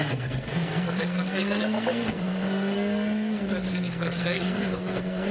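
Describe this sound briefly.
Škoda Fabia R5 rally car's turbocharged 1.6-litre four-cylinder engine under hard acceleration, heard from inside the cockpit. Its pitch climbs through each gear and drops sharply at every shift, over and over as the car is driven flat out.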